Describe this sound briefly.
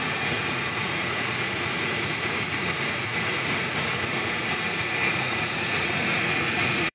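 Gas preheating burner for an aluminothermic rail weld, lit and running with a steady loud roar.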